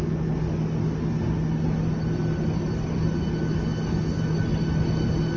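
Hankyu commuter electric train rolling slowly past along a station platform: a steady low hum with running noise, and thin high steady tones joining in about two and a half seconds in.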